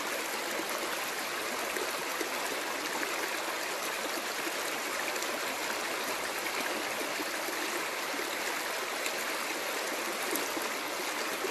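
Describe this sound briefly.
Shallow, fast-flowing rocky stream rushing and gurgling over stones, a steady even rush of water.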